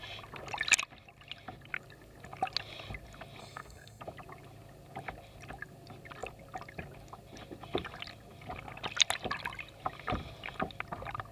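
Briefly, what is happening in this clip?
Water gurgling and sloshing around an underwater camera on a plastic kayak hull, with many scattered clicks and knocks and a steady low hum.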